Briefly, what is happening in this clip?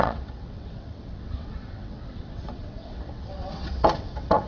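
Hard plastic and metal parts of a Chevrolet Captiva side-mirror fold mechanism and housing knocking and clicking as they are handled.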